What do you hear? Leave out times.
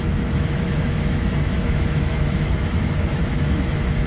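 Cabin noise of a Boeing 787-8 taxiing, its Rolls-Royce Trent 1000 engines at taxi power: a steady low rumble with a steady mid-pitched hum over it.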